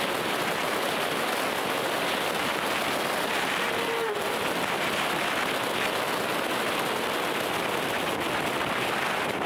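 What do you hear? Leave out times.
Steady road and wind noise of a car driving at speed, heard from inside the car.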